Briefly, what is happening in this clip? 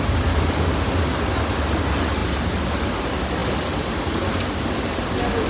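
Canal water sloshing against the stone embankment.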